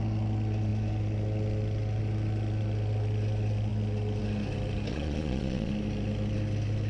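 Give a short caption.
Engine running steadily at one speed: an even hum with a constant pitch that barely changes throughout.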